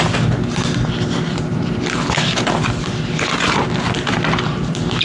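Plastic sheet protectors in a three-ring binder rustling and crinkling as pages are turned, with a run of short sharp crackles.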